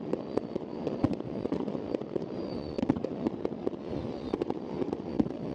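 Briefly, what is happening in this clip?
Fireworks display: a rapid, unbroken barrage of bangs and crackling bursts.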